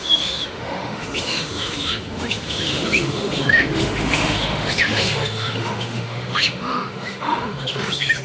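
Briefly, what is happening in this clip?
A troop of long-tailed macaques giving short, scattered chirps and squeals as they crowd around for food, over the low hum of passing road traffic that grows louder late on.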